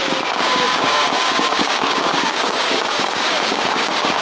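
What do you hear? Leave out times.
Fireworks display: a dense, continuous rapid crackling from crackle shells, steady throughout with no single big boom standing out.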